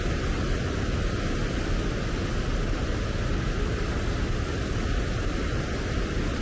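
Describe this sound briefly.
Steady rush of a waterfall: an even, unbroken hiss and rumble of falling, cascading river water.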